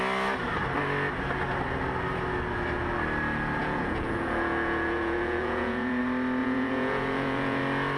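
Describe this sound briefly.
Porsche 911 RSR's flat-six racing engine heard from inside the car at full race pace, its note climbing through each gear and dropping sharply at the gear changes, with a few lifts and dips in pitch when braking for corners.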